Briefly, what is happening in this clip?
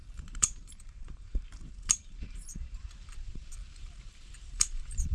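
Scattered sharp clinks and knocks, irregular, like small hard objects striking each other.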